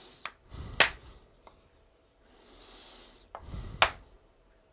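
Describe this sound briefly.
Workshop handling noise.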